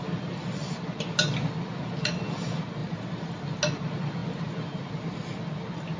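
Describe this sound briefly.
Metal spoon and fork clinking against a bowl of meatball soup: a few separate clinks.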